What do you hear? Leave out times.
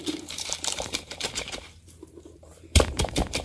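Bagless upright vacuum's dust cup emptied.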